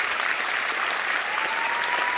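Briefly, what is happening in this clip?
Large audience applauding steadily, with a few long drawn-out cheers over the clapping.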